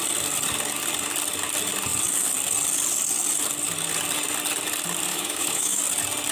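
Scarlett electric hand mixer with a wire balloon whisk attachment running steadily as it beats whipped cream in a bowl, then stopping near the end. The cream is thickening to stiff peaks.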